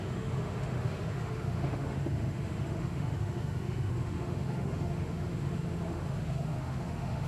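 A steady low rumble with a hum in it, at an even level throughout.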